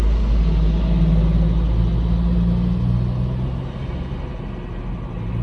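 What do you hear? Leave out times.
Car engine and road rumble heard from inside the cabin while driving.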